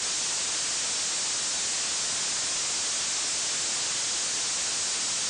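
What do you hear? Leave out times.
Tory Falls running high after flooding rain: a steady roar of water rushing and splashing down rock ledges.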